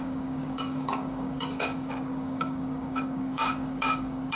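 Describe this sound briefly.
Metal ladle tapping and scraping against a metal pan and a ceramic bowl as food is spooned out: a scattered series of light clinks and clicks.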